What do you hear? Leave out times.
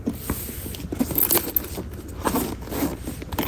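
Zipper of a fabric-covered hard-shell case being pulled open.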